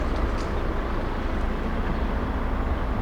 Soundscapes > Nature
Calm subberbs, Poland. Zoom H5 Studio doesn't have dedicated windscreen yet so it's not the best recording but it has some good moments. You can find some airplane here (#3:30) or fast motorbike in distant (from #12:55 to #14:32)